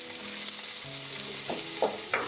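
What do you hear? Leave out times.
Sliced onion and capsicum sizzling in a little oil in a stainless steel kadai, with a wooden spatula scraping and tossing them in several short strokes.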